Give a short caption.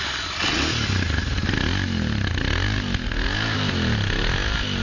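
Royal Enfield Interceptor 650's 648cc oil-and-air-cooled parallel-twin running at a standstill, heard close to its chrome muffler.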